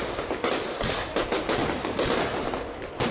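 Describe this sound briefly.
Aerial fireworks display.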